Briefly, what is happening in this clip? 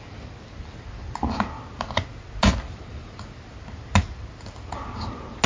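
Small tools and smartphone parts being handled during disassembly.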